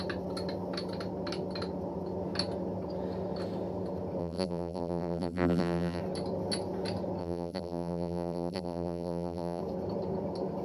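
Milling machine table being traversed under a dial test indicator: a steady low hum with scattered small sharp clicks, irregular, about one or two a second.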